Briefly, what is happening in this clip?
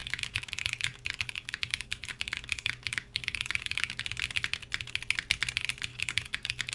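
Continuous typing on a 7V mechanical keyboard with lubed Salmon tactile switches, a polycarbonate plate and ePBT keycaps: a steady, even stream of key clacks. A faint steady fan hum runs underneath.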